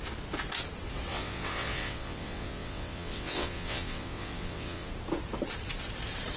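Off-camera handling noise on a desk: a few sharp clicks and taps, the loudest about half a second in and again midway, with a soft plastic rustle near the end as the shrink-wrapped box is handled.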